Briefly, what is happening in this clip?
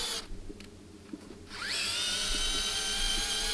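Power drill boring into the roundwood timber doorway frame for a stainless steel fixing rod, its motor whining steadily under load.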